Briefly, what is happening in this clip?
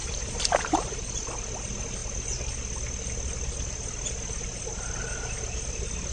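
Steady high-pitched insect drone, like crickets, running without a break.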